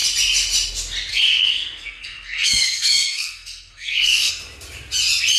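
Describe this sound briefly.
A flock of caged jumbo budgerigars chattering, with dense overlapping chirps and squawks.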